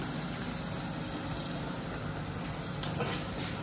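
Food sizzling steadily in a pan on the stove, with two light clicks, one just after the start and one near the end.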